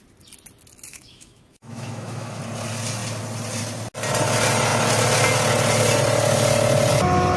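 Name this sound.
processing machinery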